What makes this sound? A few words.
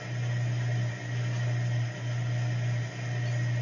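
sand muller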